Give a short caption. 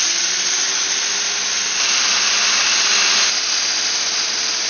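Belt grinder starting up: the running belt's loud hiss comes in suddenly.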